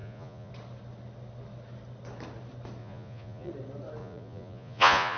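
A baseball bat hitting a pitched ball once near the end: a single sharp crack with a short ringing tail.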